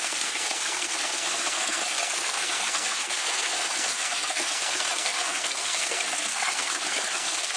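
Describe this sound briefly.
Tap water gushing from a PVC pipe into a large metal basin while raw chicken legs are rinsed under the stream.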